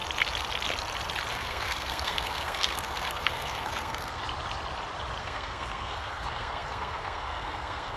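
Burger patties sizzling in a frying pan over a wood-fired Bushbox XL stove: a steady hiss, with a few sharp pops from the burning wood in the first half.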